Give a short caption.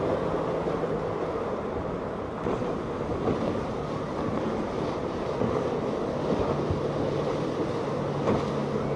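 Outboard engines on center console boats running fast past the jetty, a steady drone that swells and fades several times as boats go by one after another. Waves, wake wash and wind on the microphone run underneath.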